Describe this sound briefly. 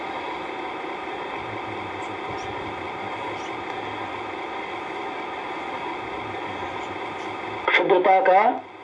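A steady, unchanging hum made of many even tones, like a running motor.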